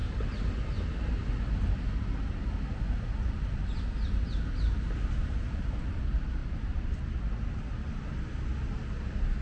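Steady low rumble of city traffic, with a small bird chirping over it in short falling notes: a few right at the start and a quick run of four about three and a half seconds in.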